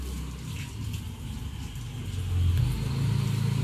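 A low, steady machine hum that gets louder a little past halfway through, with a faint hiss of a garden hose spraying water behind it.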